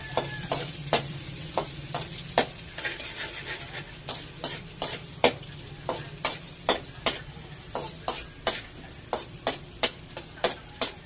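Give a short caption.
Onions sautéing in hot oil in a kawali, sizzling steadily.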